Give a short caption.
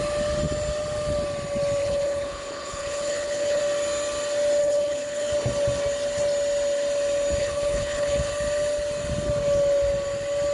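Wet/dry canister shop vacuum running steadily with a constant whine while its hose nozzle is worked over a mattress.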